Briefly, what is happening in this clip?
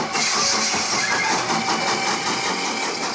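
Steam locomotive working hard, its exhaust beats coming evenly and quickening slightly as it gets under way.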